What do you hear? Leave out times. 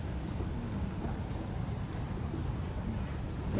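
Insects chirring in one steady, unbroken high-pitched trill, with a low even background hum of open air beneath.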